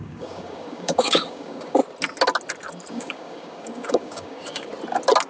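Scattered metallic clinks and clatters of hand tools and fittings against a marine diesel engine as its stiff oil filter is worked loose.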